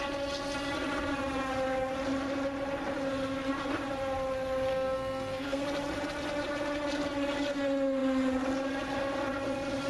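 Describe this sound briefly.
Brushless electric RC boat running at speed.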